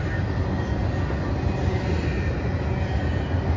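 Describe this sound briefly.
Double-stack intermodal freight cars rolling past: a steady low rumble of steel wheels on rail that swells and eases a few times, with a faint, wavering high-pitched wheel squeal above it.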